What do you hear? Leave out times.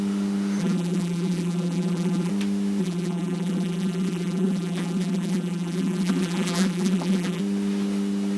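Magnetic high-pressure sodium lamp ballasts humming steadily while running a 70 W high-pressure sodium lamp and an 80 W mercury vapour lamp, both all but fully warmed up. The hum is a low, unchanging drone of a few pitches together.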